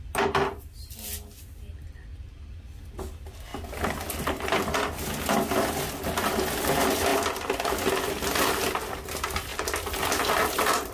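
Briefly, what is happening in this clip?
Hard objects clattering and knocking in a container. A few separate knocks come first.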